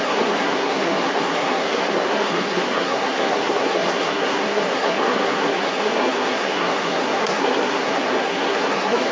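Steady, even rushing noise, with one sharp click about seven seconds in.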